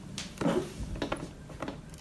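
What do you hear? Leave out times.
Scattered clicks, taps and light scrapes of fingers and small tools on a laptop's plastic underside as a screw-cover strip is pried off and its small screws are handled.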